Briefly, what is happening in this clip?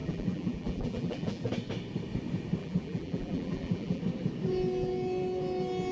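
Train running on the rails with a steady rumble and a rhythmic clickety-clack of wheels over rail joints.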